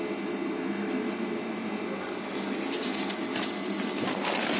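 Pen writing on paper with light scratching, then a loud rustle of paper near the end as a page is turned over.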